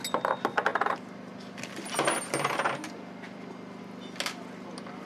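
Small steel kit parts clinking on a wooden board as they are unpacked: a quick rattle of clicks in the first second, like a dropped coin settling, then a rustle of a plastic bag around two to three seconds and one more click near the end.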